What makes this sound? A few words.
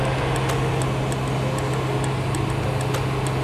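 backhoe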